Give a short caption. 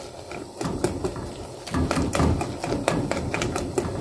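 A whisk stirring and mashing boiling rice in its water in an enamel pot, with quick, irregular taps and scrapes against the pot and soft sloshing. The rice is being crushed so its own starch thickens the water for rice pudding.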